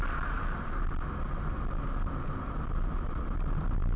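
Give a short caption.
Road and engine noise of a car driving at highway speed, recorded by a dashcam inside the car: a heavy, steady low rumble with a thin, steady high tone over it.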